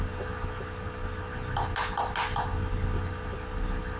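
Light clicks at a computer: a quick run of about five about two seconds in, and a single one near the end, over a steady low hum.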